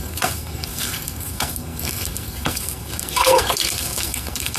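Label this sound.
mortar slapping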